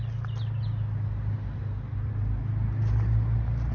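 A car engine idling with a steady low hum, and a few faint bird chirps about half a second in.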